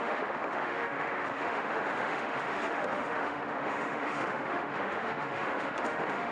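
Motorcycle engine running at a steady cruising speed, under heavy wind rush on the camera's microphone; a steady engine hum comes through more clearly from about two seconds in.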